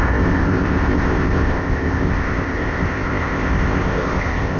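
KTM Duke 390's single-cylinder engine running at road speed, heard from the rider's seat with wind buffeting the microphone. There is a brief dip in the sound about two seconds in.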